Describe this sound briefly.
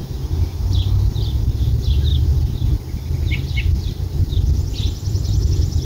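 Outdoor ambience: small birds giving short, scattered chirps over a steady low rumble.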